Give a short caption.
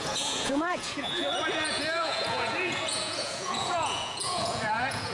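Basketball bouncing on a hardwood gym floor as players dribble, with spectators' voices talking and calling out throughout, echoing in a large gym.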